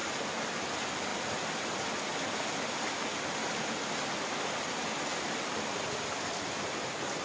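Waterfall pouring over rocks, heard at close range as a steady, unbroken rush of falling water.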